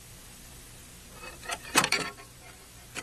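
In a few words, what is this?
car interior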